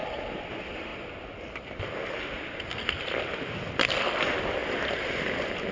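Hockey skate blades scraping and carving on rink ice, heard close up with rushing air on a skater-mounted camera, and a single sharp click about three and a half seconds in.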